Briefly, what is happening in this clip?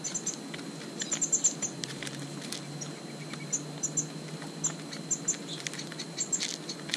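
Mourning doves and a house finch pecking seed from a plastic tray, a busy scatter of small sharp clicks, while small birds give short high chirps.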